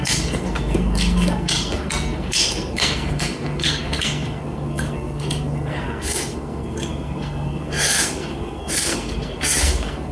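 Close-up mouth sounds of a person eating stir-fried instant noodles: soft chewing with light clicks and smacks, then several short, louder slurps of noodles near the end.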